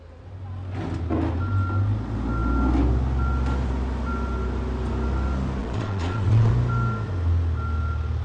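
Backhoe loader's diesel engine running with its reversing alarm beeping steadily, a little more than once a second, from about two seconds in. A couple of sharp metallic knocks sound around one second and six seconds in.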